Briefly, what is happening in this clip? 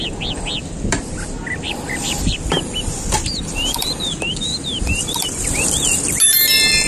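Small birds chirping over and over, with scattered taps and scrapes of a small metal hand trowel working loose moist soil in a plastic seed tray.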